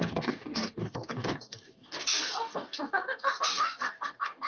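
A chicken clucking in a quick series of short calls, about four a second. The calls start about three seconds in, after a couple of seconds of scratchy rustling noise.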